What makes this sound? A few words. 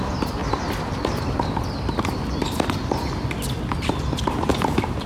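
racket sport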